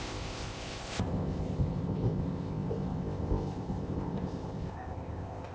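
Rain hissing on wet pavement for about a second, then the low, steady rumble of a moving metro train heard from inside the carriage. Near the end it gives way to a quieter, duller background.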